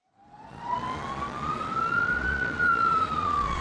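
Emergency vehicle siren in a slow wail, fading in about half a second in, its pitch rising slowly and then falling again.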